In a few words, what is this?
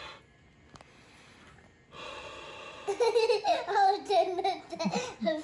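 voice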